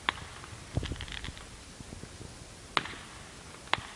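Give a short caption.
Distant fireworks going off.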